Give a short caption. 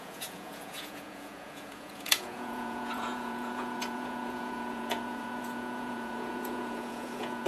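Benchtop drill press motor running with a steady hum while its cutter bores counterbores into a metal mounting plate, with scattered clicks and scrapes of cutting and chips.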